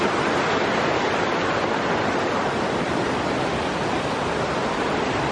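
A fast, shallow mountain river rushing over rocks, a steady, unbroken noise of whitewater.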